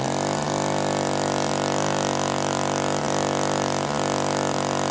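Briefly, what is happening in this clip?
Hitachi CS35 33.4 cc two-stroke chainsaw running steadily, its bar pointed over cardboard to check that the chain oiler throws oil.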